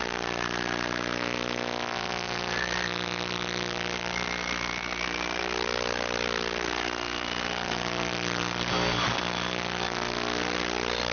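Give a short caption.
Simple tricopter's three Turnigy D2830/11 1000kv brushless motors with 8x3.8 props buzzing in flight, the pitch shifting slightly as the throttle changes.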